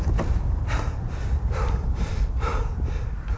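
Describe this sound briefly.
A man breathing hard in distress.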